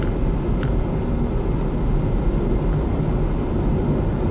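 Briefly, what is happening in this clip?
Steady low rumble of a car's engine and road noise as picked up by a dashcam while driving, with one short car horn toot late on.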